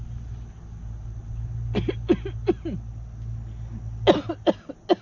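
A woman coughing in two short fits of about four coughs each, the second fit sharper and louder.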